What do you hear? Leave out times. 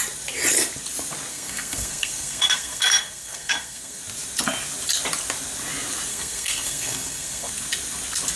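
Eating sounds: a wooden spoon scooping and knocking in a glazed pot of fish stew and chopsticks clicking on ceramic side dishes, with a couple of brief ringing clinks.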